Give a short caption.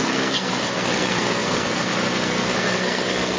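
Toro CCR 2450 snowblower's small two-stroke engine running steadily and smoking heavily.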